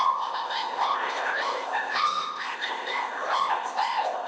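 Women laughing loudly in high-pitched giggles that rise and fall in pitch, one after another.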